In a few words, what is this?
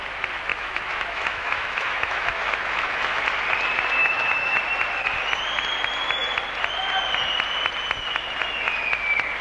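clapping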